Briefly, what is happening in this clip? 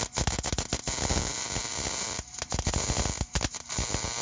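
MIG welding arc crackling steadily as a bead is run on a truck's steel frame.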